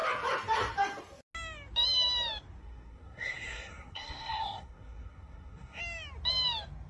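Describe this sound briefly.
A cat meowing again and again: about a dozen short meows that rise and fall, many coming in quick pairs. A stretch of loud rustling noise comes before them, and a steady low hum follows.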